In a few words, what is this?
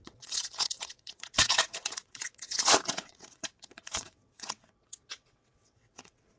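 foil wrapper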